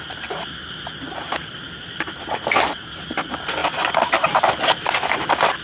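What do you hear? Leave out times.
Cardboard box and foam packaging being handled by hand.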